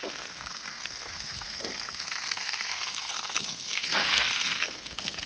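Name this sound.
garden hose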